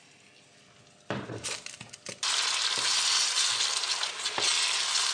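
Diced tomatoes and green onions frying in a pan while being stirred with a wooden spatula: a few scrapes, then from about two and a half seconds in a steady loud sizzle.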